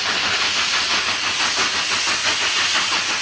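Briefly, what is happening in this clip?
Two coal-fired steam locomotives working hard as they haul a train: a loud, steady rush of steam hiss broken into a fast, even run of exhaust beats.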